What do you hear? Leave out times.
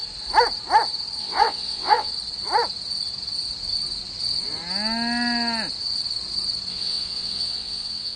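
Crickets chirring steadily in a meadow, with short high bird chirps scattered over them and a few brief lower-pitched animal calls.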